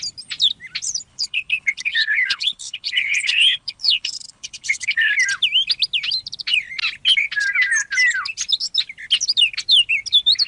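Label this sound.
songbird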